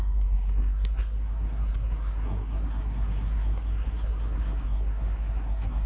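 2002 Lexus SC430's electro-hydraulic retractable hardtop starting its closing cycle, its rear deck lid opening: a steady mechanical hum with a few light clicks, and a brief steady tone about half a second in.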